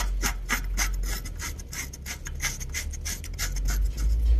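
Rhythmic rasping, about four short strokes a second, from a wrench tightening the nut on a bushing extractor's threaded rod, drawing a worn swingarm bushing out of a motorcycle swingarm.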